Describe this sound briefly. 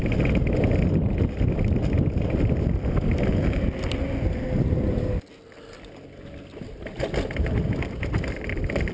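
Downhill mountain bike on a dirt trail, heard from a camera on the bike or rider: steady wind buffeting on the microphone and tyre rumble, with the bike rattling and a few sharp knocks.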